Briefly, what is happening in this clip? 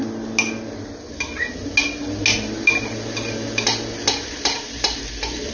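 Pancake batter sizzling as it cooks in a frying pan that is probably set a little too hot, with sharp clinks of a utensil against the mixing bowl as the bowl is scraped out.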